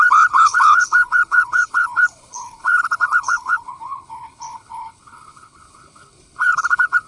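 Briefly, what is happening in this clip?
Zebra dove (perkutut) cooing.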